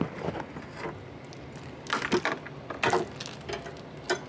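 Honda Accord hood prop rod being unclipped from its plastic holder and set in place, with a few short bursts of clicks and rattles.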